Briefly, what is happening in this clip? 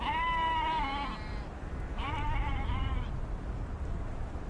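Sheep bleating.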